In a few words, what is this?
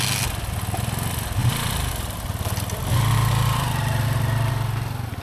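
motorcycle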